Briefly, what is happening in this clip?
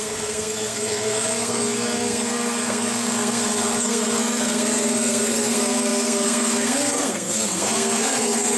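DJI Mini 3 Pro quadcopter's propellers buzzing in flight, a steady hum that grows louder as the drone comes closer.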